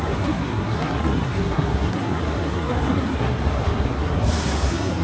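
Steady low rumble of street traffic, with a short hiss of air about four and a half seconds in.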